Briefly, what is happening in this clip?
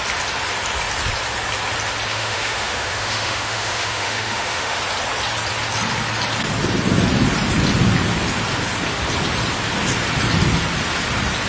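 Steady rainfall with two long, low rolls of thunder.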